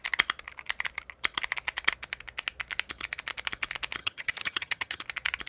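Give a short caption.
Fast typing sound test on a clicky mechanical keyboard with Kailh Box Jade-type click-bar switches: a dense, rapid run of sharp clicks with only brief pauses.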